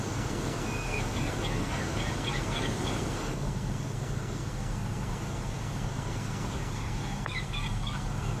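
Sea ambience for a fishing trawler at sea: a steady wash of wind and waves over a low steady hum, with two bursts of many short, high seabird calls, one early and one near the end. A single sharp click sounds shortly before the second burst.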